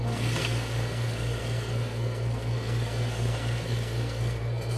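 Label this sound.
sewing machine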